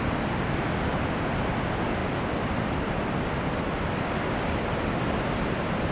Soundscapes > Nature
Manzanita, 03/2025, footsteps on windy beach
Walking down the beach, sounds of footsteps and waves, the occasional sound of dog walking (but not barking)